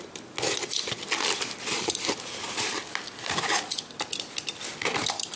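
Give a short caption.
A cardboard parcel cut open with a utility knife along packing tape: a run of sharp scrapes, clicks and tape tearing as the blade slits the tape and the flaps are pulled apart.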